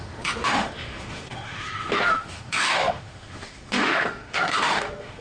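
Long metal spatula scraping and knocking against a large wok as pork, carrots and greens are stir-fried, in repeated quick strokes about once a second, some ringing briefly.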